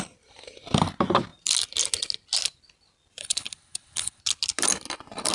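Hands handling wooden pencils, picking one out from among others, with light clicks and rustles in short scattered bursts.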